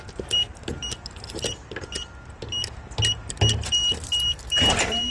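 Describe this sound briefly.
A ring of keys jangling.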